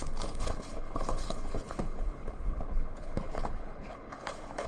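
A trading-card pack wrapper crinkling and tearing as it is ripped open by hand, with many scattered sharp crackles.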